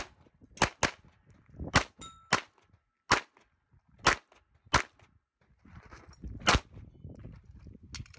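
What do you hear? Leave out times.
Pistol shots fired in quick pairs (double taps) while shooting a practical-shooting stage, about two dozen in all, with short gaps between strings as the shooter moves between positions.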